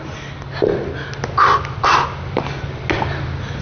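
A person working out with dumbbells: two hard, breathy exhalations about midway through, with a few sharp knocks and taps around them, over a steady low hum.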